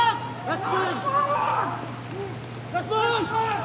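Distant men's voices shouting short calls, several in a row with pauses, as Marines call out during their post-assault reorganisation and head count; a steady low hum runs underneath.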